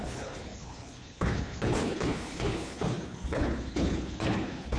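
Dull thuds and knocks in a boxing gym: a few at first, then a steady run of about two a second from about one and a half seconds in.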